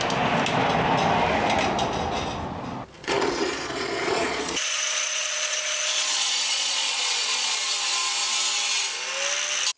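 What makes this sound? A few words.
angle grinder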